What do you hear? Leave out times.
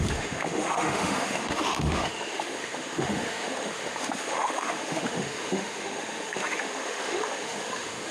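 A kayak being paddled: paddle strokes splashing in the water, with a few irregular knocks and thumps.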